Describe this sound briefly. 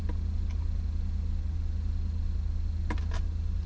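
Steady low engine rumble. Over it come a few light plastic clicks as the backup-camera monitor is handled on its dash mount.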